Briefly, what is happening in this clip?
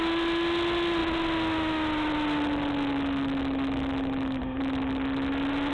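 Sport-bike engine running hard on a race track, heard from on board over a heavy rush of noise.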